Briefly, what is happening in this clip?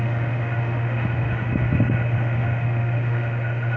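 Distant diesel freight locomotives idling: a steady low hum with a few faint, steady high-pitched whine tones.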